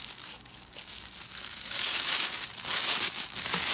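Orange tissue paper rustling and crinkling as pleated layers are pulled apart and fluffed up into a paper flower. It grows louder about one and a half seconds in.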